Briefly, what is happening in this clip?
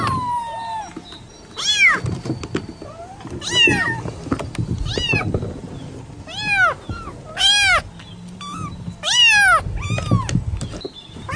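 Kittens mewing over and over.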